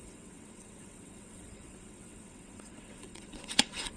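Clear soda poured from a plastic bottle into a glass of whisky, a faint steady fizzing pour. A single sharp click near the end.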